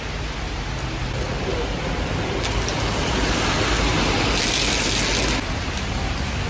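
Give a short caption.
Heavy rain pouring onto a wet street and stone pavement: a steady hiss of falling rain with drops splattering.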